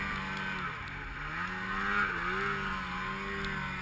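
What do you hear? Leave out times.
Snowmobile engine running under throttle through deep powder snow, its pitch rising and falling again and again as the throttle is worked.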